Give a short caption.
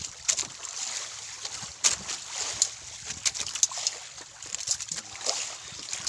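Wind and water noise aboard a small outrigger fishing boat at sea: a continuous rough rush with a low rumble, broken by many irregular knocks and clicks.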